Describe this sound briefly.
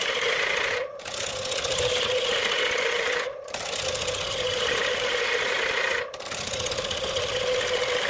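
Wood lathe spinning a large wooden blank while a hand-held gouge cuts into it: a steady motor hum under the rough scraping of the cut.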